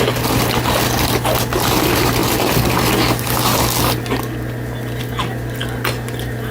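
Crunching of hard kettle-cooked potato chips being chewed: a dense, crackly crunch for about four seconds that thins to a few faint clicks.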